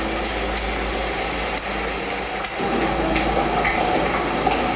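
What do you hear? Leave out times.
Moving train's steady rumble.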